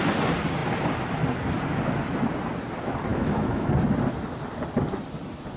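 Thunder rumbling over steady rain, the rumble swelling louder about three and a half seconds in.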